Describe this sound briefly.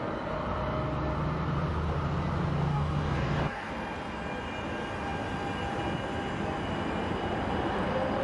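Munich low-floor articulated trams passing close by on street track: a steady rolling rumble of steel wheels on rail with faint thin whining tones.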